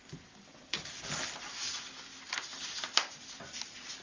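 Sheets of white paper rustling and sliding against each other on a table as they are handled, with a glue stick rubbed across the paper and a few light clicks.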